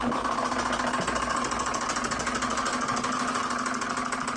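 Single-cylinder Bing tinplate hot air engine, spun by hand at its flywheel, catching about a quarter second in and running with a fast, even mechanical clatter.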